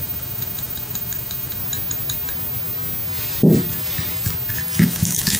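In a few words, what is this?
spoon stirring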